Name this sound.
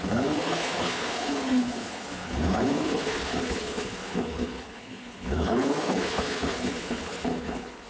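car exhaust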